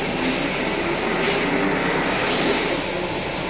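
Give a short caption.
Freshly overhauled 16K20 lathe running, its headstock gearbox and spindle giving a steady mechanical whine and hiss.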